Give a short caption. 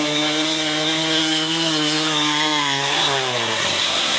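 Turbocharged diesel engine of a pulling tractor making a pull.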